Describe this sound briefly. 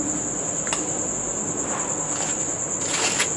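A table knife scraping and tapping across slices of toast in short, irregular strokes as a spread is put on them. A steady high-pitched tone runs underneath.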